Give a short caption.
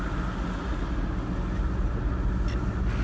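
Car cabin noise while driving slowly on a paved road: a steady low engine and tyre rumble.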